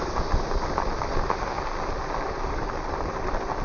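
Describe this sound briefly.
Steady riding noise from an e-bike: the tyres running over the road surface, with wind buffeting the microphone.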